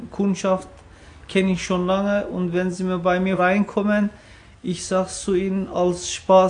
neustadt bei coburg - gewerbegebiet
Produktion: Deutschlandradio Kultur/Norddeutscher Rundfunk 2009
18 August 2009, ~17:00